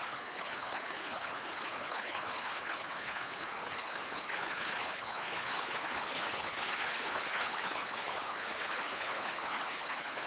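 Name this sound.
cricket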